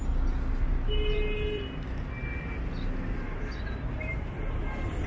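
City street traffic, with car engines running close by and a short held tone about one and a half seconds in.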